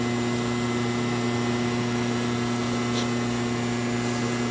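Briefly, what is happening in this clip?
Steady electrical mains hum, a low buzz with a few evenly spaced overtones.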